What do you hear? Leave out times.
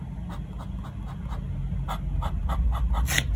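Platinum 3776 Century fountain pen with a fine gold nib writing on notebook paper.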